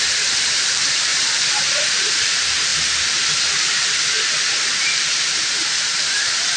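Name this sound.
rain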